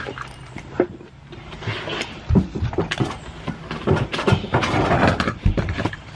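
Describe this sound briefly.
Rotten plywood porch decking being pried up and pulled loose by hand: a steady run of irregular knocks, cracks and scrapes of wood and tools.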